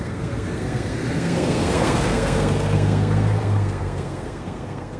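A motor vehicle driving past close by on the road: engine hum and tyre noise swell to a peak about halfway through and then fade away. A short sharp click sounds near the end.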